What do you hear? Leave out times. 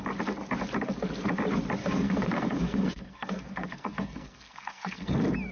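Kayak paddles dipping and splashing, with water washing along the tandem kayak's hull in a dense, irregular run of splashes.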